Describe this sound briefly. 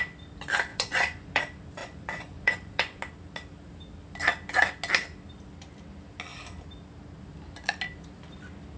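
Plastic spoon scraping and knocking inside a clay mortar as papaya salad is scooped out: quick repeated strokes, a short pause, more strokes.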